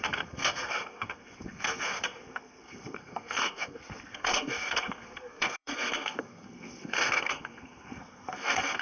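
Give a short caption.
Sewer inspection camera's push cable being fed down a drain pipe, with irregular clicking and rattling.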